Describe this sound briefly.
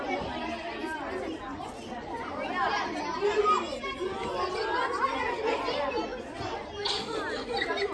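A roomful of children chattering, many voices talking over one another at once in a steady babble.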